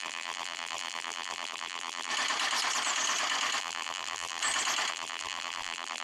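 Small motor of a miniature model tractor running with a rapid, even clatter, driving a belt-driven toy water pump.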